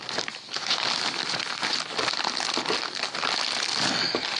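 Plastic zip-lock bag crinkling as it is folded up by hand, a dense run of irregular crackles.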